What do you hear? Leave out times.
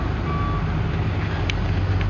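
Diesel engines of John Deere backhoe loaders running under load while digging.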